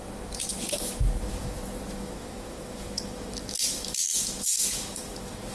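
Vinyl record packaging being handled: short crinkling, rustling bursts, loudest from about three and a half to four and a half seconds in, with a soft low thump about a second in.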